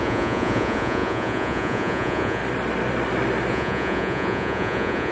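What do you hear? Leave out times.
Steady running noise of a car driving alongside a steam train, heard from inside the car.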